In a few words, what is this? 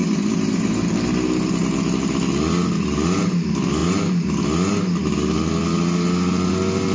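model aircraft engine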